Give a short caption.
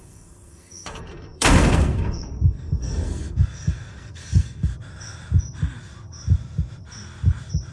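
Night insect ambience of crickets chirping steadily, with a few short trills.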